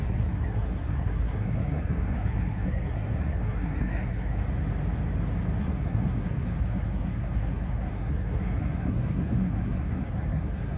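Ship's engine rumbling steadily, a low, unbroken drone.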